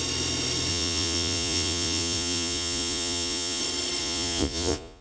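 Bosch GSR 120-LI 12 V cordless drill in second gear, a steady high-speed whine as a 3.5 mm bit drills into 3 mm steel box section. The motor stops a little under four and a half seconds in, with one short burst just after.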